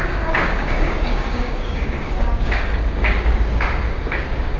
Daan Park Station, Taipei City - Walking into the station
Walking into the station
Sony PCM D50+ Soundman OKM II
27 April, 13:29